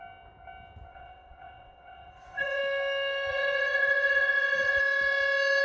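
Approaching train sounding one long horn blast of several tones together, starting about two seconds in and cutting off about four seconds later. Under it, a level-crossing alarm dings steadily at a little under two strokes a second.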